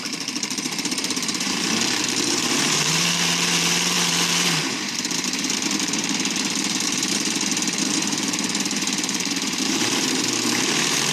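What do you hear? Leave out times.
Engine and propeller of a large radio-controlled Tiger Moth biplane model.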